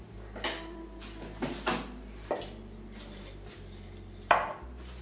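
Metal clinks and knocks on a stainless steel Instant Pot inner pot as it is handled: a few light clinks, then a sharper knock near the end.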